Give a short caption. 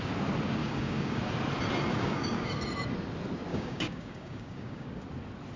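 City street ambience.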